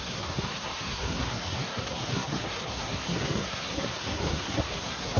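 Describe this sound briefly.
Water pouring over a small stone weir at the outflow of a clear spring pool.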